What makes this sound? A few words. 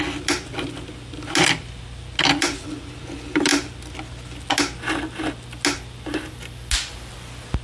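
electric fence charger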